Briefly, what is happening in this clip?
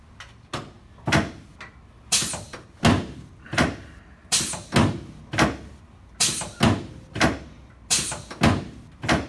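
Adjusting table knocking under rapid, rhythmic chiropractic hand thrusts on a patient's back.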